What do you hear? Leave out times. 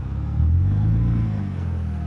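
2004 Mercedes-Benz C320's 3.2-litre V6 engine running at low speed off-road.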